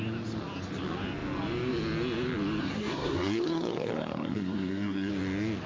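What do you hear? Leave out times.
Several motocross bike engines racing, revving up and down as the riders shift and climb, with the pitch rising and falling over and over.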